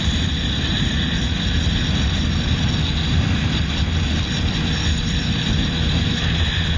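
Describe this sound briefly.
Yamaha sport motorcycle ridden at speed: steady wind rush on the microphone over the engine's drone.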